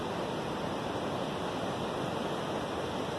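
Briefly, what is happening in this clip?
Steady, loud rush of the Iguaçu Falls.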